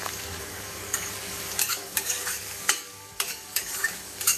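Potato pieces frying in a kadai with a steady sizzle while being stirred. From about a second in, a utensil clicks and scrapes against the pan about ten times.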